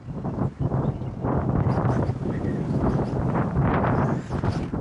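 Wind buffeting the microphone in irregular gusts, quiet for about a second and then swelling louder.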